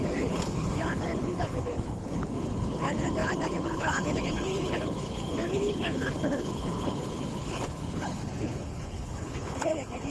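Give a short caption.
Motorcycle riding along a road: steady engine and road noise with wind buffeting the microphone.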